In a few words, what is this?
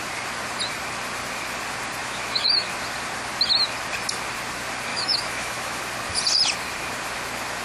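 barn owl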